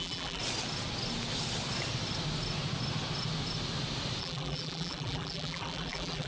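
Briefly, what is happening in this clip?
Insects trilling steadily in an even, fast pulse over a low outdoor hum, with scattered sharp clicks and a few brief chirps.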